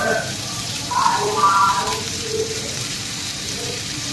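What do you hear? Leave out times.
Hot oil sizzling in a pan with strips of potato and green beans frying in it, a steady hiss.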